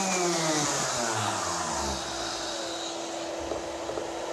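Random orbital sander being switched off: its motor whine falls steadily in pitch over about two seconds as it spins down. A steady hum, the dust extractor on its hose, carries on and begins to wind down near the end.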